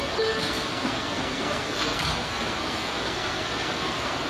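Bombardier R179 subway car's two-note falling door chime, then its sliding doors closing with a sharp thud about two seconds in, over steady car noise.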